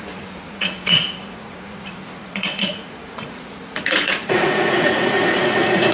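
Sharp metal clinks of a chuck key tightening a steel tube in a six-jaw lathe chuck. About four and a half seconds in, the lathe starts and runs steadily, spinning the chuck.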